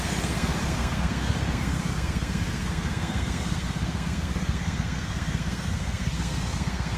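Distant engines of a small twin-engine commuter plane taxiing at the far end of the runway before take-off: a steady rumble with a hiss above it that does not change.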